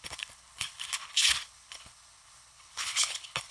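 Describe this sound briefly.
Pokémon trading cards being handled and flicked one by one, each giving a short click.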